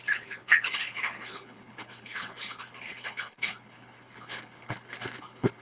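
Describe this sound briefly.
Paintbrush bristles scratching and scrubbing across a canvas board in short strokes.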